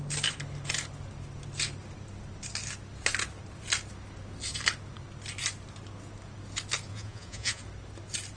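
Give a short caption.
Kitchen knife cutting and scraping through the tough peel of green bananas.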